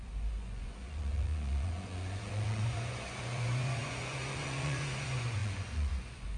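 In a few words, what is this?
car engine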